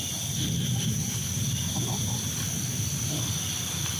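A low, uneven rumbling sound, with the steady high chirring of night insects running behind it.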